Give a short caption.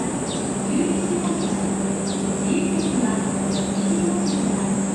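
Cicadas shrilling in a steady high drone.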